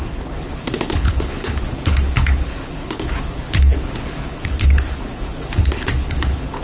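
Computer keyboard keys and mouse buttons clicking in short, irregular runs, with a couple of duller thuds about three and a half and four and a half seconds in.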